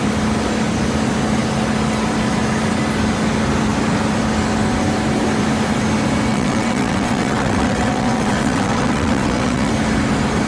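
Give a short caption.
Automatic hydraulic waste-paper baler running, its motor and hydraulic pump giving a steady hum over general machine noise.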